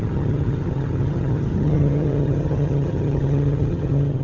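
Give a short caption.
Kubota LX2610 compact tractor's three-cylinder diesel running steadily under load, driving a front-mounted LX2980 snow blower through deep wet snow.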